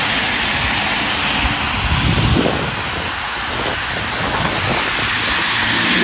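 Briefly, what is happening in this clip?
Street traffic on a wet, slushy road: car tyres hissing through the water as vehicles pass.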